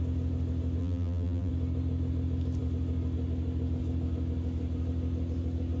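Nissan GT-R R35's twin-turbo 3.8-litre V6 idling steadily through an Armytrix titanium valvetronic straight-pipe exhaust, a deep even rumble with no revving.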